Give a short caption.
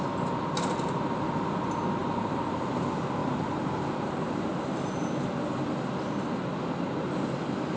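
ChS7 electric locomotive moving slowly at low speed, with a loud steady running hum.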